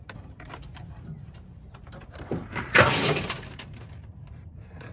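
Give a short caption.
Handling sounds of a wire being routed between golf cart batteries: scattered light clicks and knocks.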